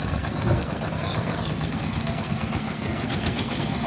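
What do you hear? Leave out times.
Small fishing boat's engine running steadily at idle, a low even drone.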